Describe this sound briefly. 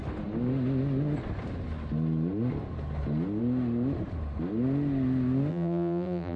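Can-Am Maverick X3 Turbo RR's turbocharged three-cylinder engine heard onboard, revving up and down again and again as the throttle is worked hard off-road.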